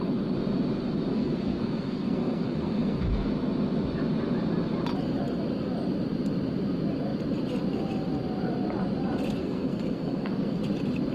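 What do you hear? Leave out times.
Open fire heating a cauldron of red wine, making a steady rushing noise.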